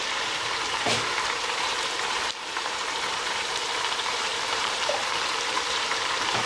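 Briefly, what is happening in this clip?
Sliced onions sizzling steadily in hot oil in a stainless steel pot, with a couple of faint knocks.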